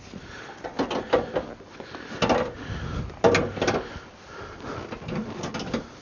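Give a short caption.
A vinyl captain's seat being handled and lowered onto its base in a van cab: a string of irregular clunks, knocks and scrapes.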